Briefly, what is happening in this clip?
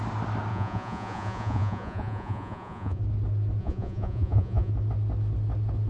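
Mazda B2200 mini truck's four-cylinder engine and tyres as it drives past on the road, the noise swelling and fading.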